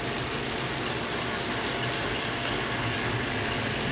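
HO-scale model diesel locomotive and its train running along the layout track: a steady whir and rumble of the small motor and wheels on rail, with a faint steady whine. A brief thump comes near the end.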